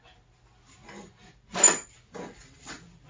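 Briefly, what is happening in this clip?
Metal clinks and knocks from parts and tools being handled at the snowmobile's engine.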